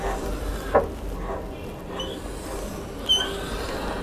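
Marker pen drawing on a whiteboard: soft rubbing strokes, a tap about a second in, and two short high squeaks in the second half.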